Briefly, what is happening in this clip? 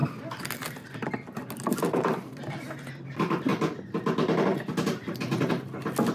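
Irregular knocks and clicks of hand work on wood.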